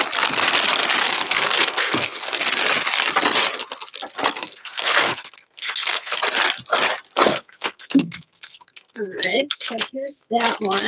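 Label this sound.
plastic wrapper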